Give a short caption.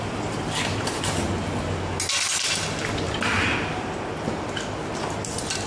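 A large knife cutting the fins off a whole tuna on a cutting board: scattered short scrapes and knocks of blade on fish and board.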